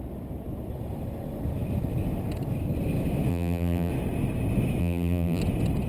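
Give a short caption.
A car driving at low speed, heard from inside the cabin.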